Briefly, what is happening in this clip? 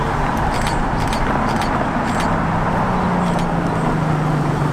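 Ferrari Enzo's V12 engine accelerating away, its note climbing in pitch again and again through the gears.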